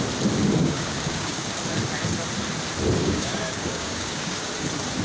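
Heavy rain falling steadily, with water running off the edge of the shelter roof. Low rumbles come in at the start and again about three seconds in.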